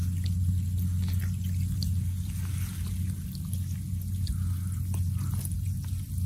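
An engine running with a steady low drone, with a few faint ticks and clicks on top.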